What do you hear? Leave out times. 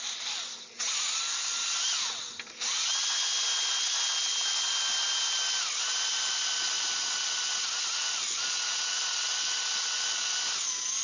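Electric drill with a 3/8-inch bit drilling mounting holes through a mower deck.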